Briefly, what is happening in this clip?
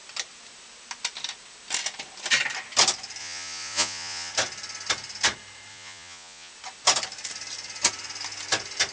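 Super Nudge Gambler 2 fruit machine being played: irregular bursts of rapid mechanical clicking from its reels and buttons, several clicks at a time with short pauses between, over a low steady hum.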